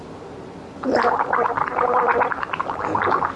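A man gurgling wetly in his throat for about two and a half seconds, starting about half a second in, a rapid bubbling rattle carried on a low voice.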